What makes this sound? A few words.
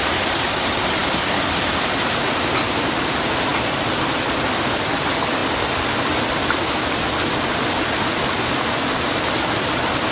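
stream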